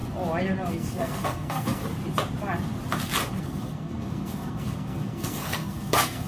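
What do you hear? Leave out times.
Cardboard boxes and packaging being handled: scuffs, rustles and a few sharp knocks as boxes are lifted and pulled apart, over a steady low hum.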